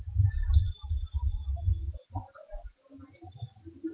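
A few faint clicks from a computer keyboard and mouse as code is edited, over a low background rumble.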